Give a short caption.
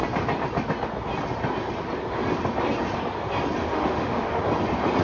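WDP-4D diesel locomotive approaching with its engine running.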